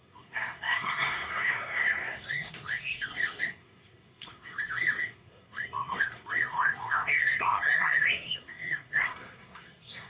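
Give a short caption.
Caged white-rumped shama and oriental magpie-robin calling in about four bursts of rapid chattering notes, with sharp flutters and taps of wings and feet in the cage.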